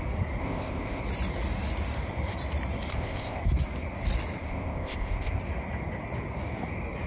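Cardboard fire in a small stainless steel biomass camping stove, with scattered crackles over a low steady rumble, and a dull thump about three and a half seconds in.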